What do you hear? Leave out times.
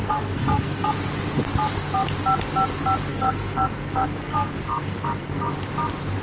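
Smartphone dial-pad touch tones.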